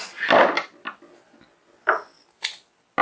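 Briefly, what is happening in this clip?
Gold foil wrappers of chocolate coins crinkling and scissors being picked up and set down on a wooden table: a handful of short rustles and knocks.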